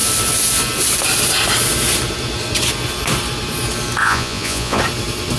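Scattered soft taps and clicks of cassava chunks being broken apart by hand and dropped into a wooden mortar, with a spoon knocking against a plastic bowl.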